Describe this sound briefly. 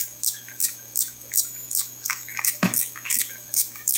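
A macaque chewing close to the microphone.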